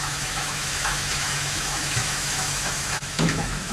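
Chicken pieces sizzling in a hot frying pan as they are stirred and sautéed with a utensil, with a few quick scrapes of the utensil against the pan about three and a half seconds in.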